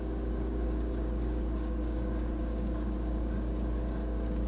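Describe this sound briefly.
Steady background hum: a low rumble with a few faint held tones over a hiss, and no distinct events.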